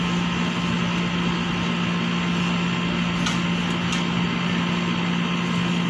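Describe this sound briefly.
Steady mechanical hum of running air-conditioning units, a constant low drone with fainter steady higher tones and a few faint ticks.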